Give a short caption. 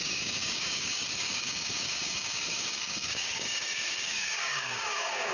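Steam cleaner's brushed electric motor, out of its housing, running at full speed with a harsh, hissy whine and a few sharp cracks while its brushes spark heavily, which the owner is unsure is normal.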